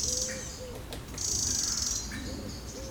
Saint-Martin-de-Nigelles, France - Blackbirds fighting
On the forest a very hot summer day, a lot of mosquitoes, and two blackbirds fighting. It's a territorial fight involving two males.
19 July 2018, 11:30